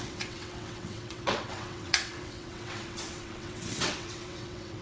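Hand work with small parts at an assembly bench: a few soft knocks and one sharp click about two seconds in, over a steady low hum.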